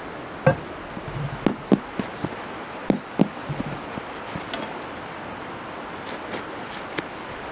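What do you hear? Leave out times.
Stale, hard-crusted bread being torn apart by hand: the dry crust breaks with a string of sharp cracks, several coming in quick pairs, over faint outdoor background noise.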